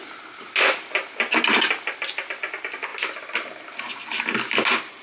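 Hands handling a laptop's plastic bottom cover on a desk: a run of clicks, taps and short scrapes, with a louder knock about half a second in and another near the end.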